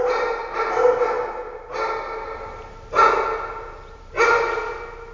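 Kennelled dogs barking repeatedly, about one bark a second, each bark ringing on in the echo of a large metal-walled shed.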